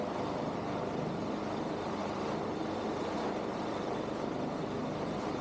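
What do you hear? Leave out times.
Steady, continuous drone of a helicopter's rotor and turbine engines.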